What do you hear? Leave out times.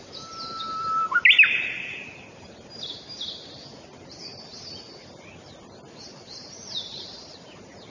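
Small birds chirping and twittering in short, repeated high notes.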